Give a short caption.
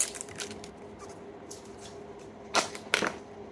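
Small plastic slime tubs and their plastic wrapping being handled and opened.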